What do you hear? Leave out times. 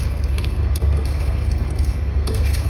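A utensil clicking and clinking against a mixing bowl as a dressed pork and onion salad is tossed and stirred, over a steady low rumble.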